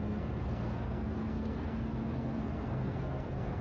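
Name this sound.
traffic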